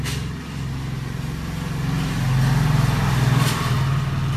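A low, steady motor hum that swells a little past halfway, with a faint hiss rising and falling over it.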